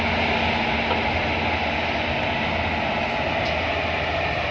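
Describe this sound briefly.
Two coupled Indian Railways electric locomotives running past, giving a steady hum with the rumble of wheels on the rails.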